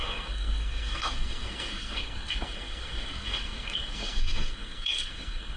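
A man chewing a mouthful of pan-seared hare loin, with a few light clicks of a knife and fork against a china plate.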